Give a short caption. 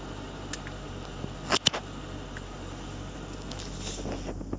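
2002 Mercedes SL 500's V8 idling steadily while its power roof moves.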